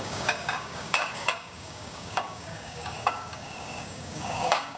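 Several short clinks of cutlery and crockery, some ringing briefly, spread over a few seconds against a steady background noise of a dining room.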